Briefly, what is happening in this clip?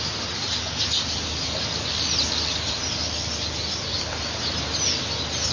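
Small birds chirping outdoors.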